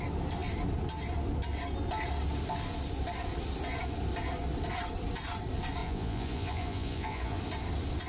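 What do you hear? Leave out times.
Metal spatula scraping and tapping on a large flat iron tawa, pushing egg bhurji through hot oil.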